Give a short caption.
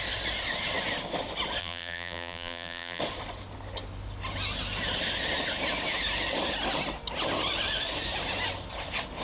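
Radio-controlled monster trucks' motors and gearboxes whining in on-and-off bursts as they accelerate, drive over the dirt ramps and stop, with short pauses between runs.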